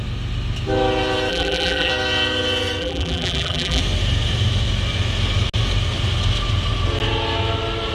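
Freight train locomotive's air horn sounding two long blasts, the first about half a second in and lasting about two seconds, the second starting near the end, over the steady low rumble of the train passing through the crossing.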